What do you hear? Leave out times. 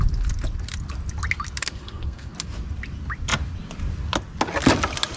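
Cooked blue swimmer crabs being washed in a tub of cold salt water.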